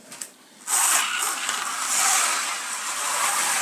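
Slot car starting off about a second in and running on a plastic track: a steady whir from the car's small electric motor.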